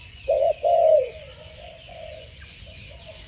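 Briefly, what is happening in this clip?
Spotted dove cooing: repeated phrases of low coo notes that each drop in pitch, sung in groups of two or three.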